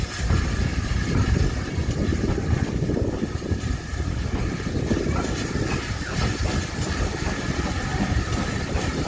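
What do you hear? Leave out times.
Train rolling slowly out of a station, heard from an open carriage window behind GWR Manor class steam locomotive 7820 Dinmore Manor.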